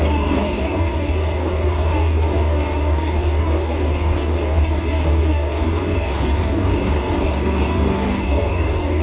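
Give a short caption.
Off-road dune buggy engine running loud and steady under throttle.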